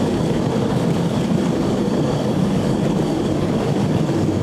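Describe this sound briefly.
Trenitalia Intercity passenger coaches rolling past, a steady noise of wheels running on the rails.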